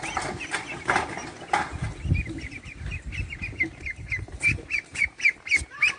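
Young mulard ducks peeping, the calls coming in a rapid, even series of several a second in the second half, with wing flapping and scuffling as a duck is caught and held.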